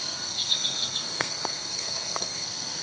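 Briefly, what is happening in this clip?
Insects trilling steadily at a high, even pitch.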